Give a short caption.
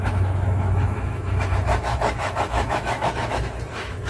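Handheld torch flame hissing as it is swept back and forth over wet acrylic paint to bring up cells.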